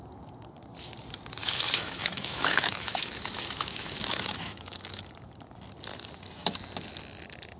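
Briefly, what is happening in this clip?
Footsteps crunching through dry leaves and brush, with twigs crackling and snapping and branches scraping past.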